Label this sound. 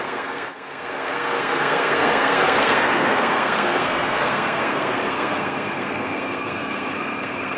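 lathe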